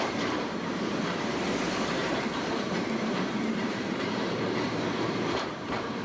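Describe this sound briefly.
A 1930s-era vintage Lisbon tramcar running along street rails, heard from on board.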